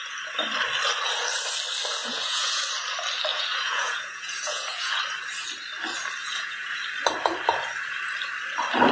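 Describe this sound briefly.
Bacon, calabresa sausage and pork ribs sizzling steadily as they fry in a pressure-cooker pot.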